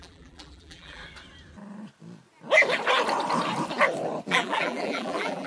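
Two small dogs growling and barking while they play tug-of-war over a toy, loud and continuous from about two and a half seconds in, after a quiet opening.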